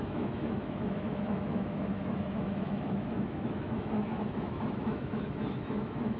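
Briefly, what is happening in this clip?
Diesel locomotive engine idling, a loud, even hum that stays the same throughout.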